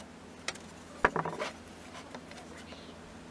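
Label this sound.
tapping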